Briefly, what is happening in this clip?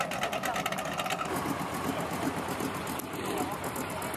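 Old cars and hot rods driving slowly past with their engines running, amid crowd voices. The sound changes abruptly a few times as one car gives way to the next.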